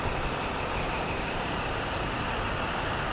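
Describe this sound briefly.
Street traffic: a steady, even rumble of motor vehicles with no single event standing out.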